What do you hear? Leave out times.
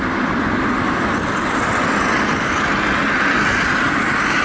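Boeing 777-300ER's GE90 turbofans running at taxi power: a steady jet hiss and whine.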